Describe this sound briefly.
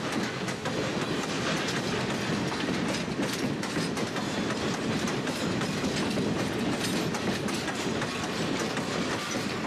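Passenger cars of a steam-hauled train rolling past, a steady rumble with wheels clicking over the rail.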